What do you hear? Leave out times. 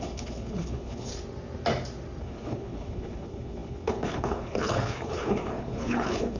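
A ladle stirring simmering broth in a cooking pot on a gas stove.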